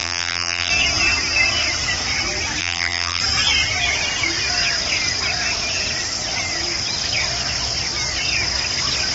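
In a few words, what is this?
birds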